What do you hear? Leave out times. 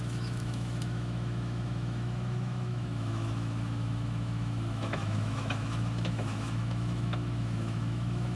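Kubota mini excavator's diesel engine running steadily, its pitch shifting slightly, as the bucket pushes into a pile of dry brush and branches.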